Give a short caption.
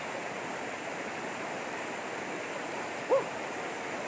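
Shallow river rushing steadily over a rocky bed and small rapids.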